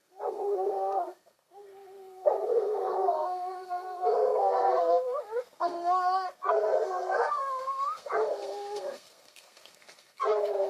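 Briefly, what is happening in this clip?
Petit bleu de Gascogne hounds baying in long howling calls. Several voices overlap, and the calls come in bursts separated by short pauses. This is the pack giving tongue during the hunt.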